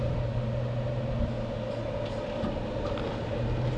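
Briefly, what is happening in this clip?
A first-generation Toyota truck's engine running at low crawling speed over rock.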